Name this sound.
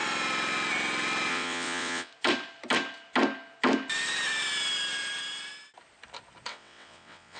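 hammer and drill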